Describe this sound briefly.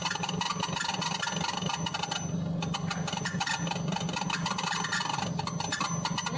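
Twin-tub washing machine's spin-dryer motor running.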